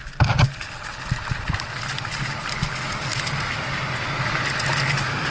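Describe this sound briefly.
Mountain bike riding fast down a dirt singletrack: tyres rolling over the dirt and the bike rattling.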